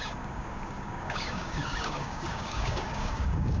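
Steady wind and water noise aboard a small open boat, with low wind buffeting on the microphone building near the end.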